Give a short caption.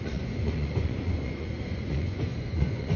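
Freight train wagons rolling steadily past: a continuous rumble with wheels clacking over the rail joints and a thin, high wheel squeal running underneath.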